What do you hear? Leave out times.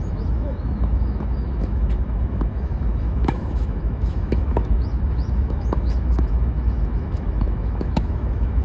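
Tennis ball struck by rackets in a baseline forehand rally.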